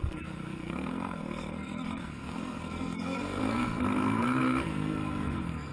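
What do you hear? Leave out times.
Dirt bike engine heard from a camera on the bike, revving up and dropping back several times as the rider accelerates through the course, with a few short sharp knocks.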